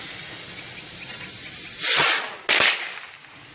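Texas pop bottle rocket firing: a brief loud rushing burst about one and a half seconds in, then two sharp pops in quick succession.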